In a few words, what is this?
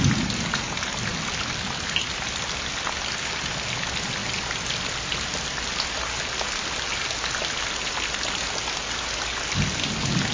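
thunderstorm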